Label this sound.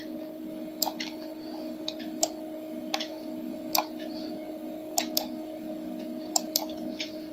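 computer mouse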